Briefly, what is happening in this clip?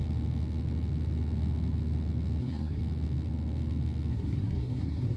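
Boeing 737-800 cabin noise.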